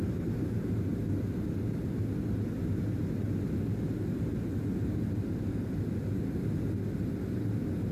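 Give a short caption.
Steady cabin noise of a Boeing 737-300/500 in descent, heard from a window seat over the wing: its CFM56-3 turbofan engines and the airflow give a low, even rumble.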